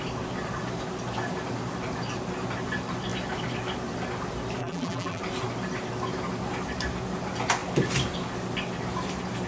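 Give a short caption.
Scattered light taps and rubbing of a folded leather case being pressed and handled on a granite slab.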